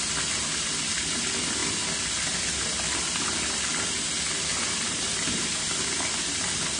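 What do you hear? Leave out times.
A steady, even hiss, strongest in the high frequencies, that does not change.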